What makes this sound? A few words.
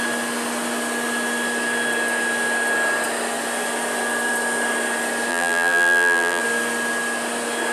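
vacuum cleaner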